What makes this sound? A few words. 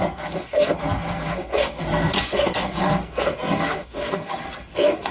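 rasp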